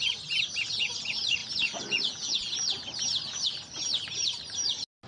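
A brood of ducklings peeping constantly, many quick, high chirps overlapping. The peeping cuts off abruptly about five seconds in, leaving a quieter low background.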